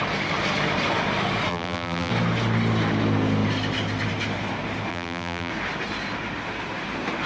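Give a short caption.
High-pressure washer spraying water onto a motorcycle, a steady loud rush of spray on metal and wet concrete.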